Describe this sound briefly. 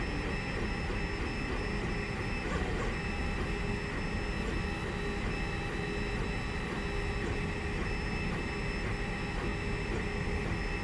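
Open-frame 3D printer with a geared extruder running a print: the stepper motors whine in steady high tones, one of which cuts out and comes back a few times as the moves change, over a steady fan whir.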